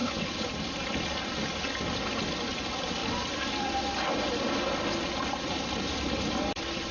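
Steady trickle and rush of running water in a polar bear pool, with faint visitor voices behind it. The sound drops out briefly near the end.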